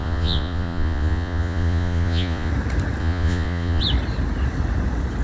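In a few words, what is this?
bird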